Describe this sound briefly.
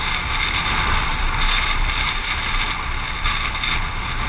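Mountain bike rolling fast down a loose, rocky dirt trail, heard from a helmet camera.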